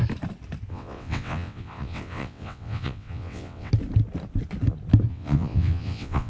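Horse walking on a trail, its hooves clopping in an uneven rhythm of sharp knocks and dull thuds.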